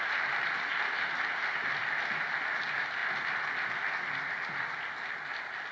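Audience applauding, a steady patter of many hands that starts to die down near the end.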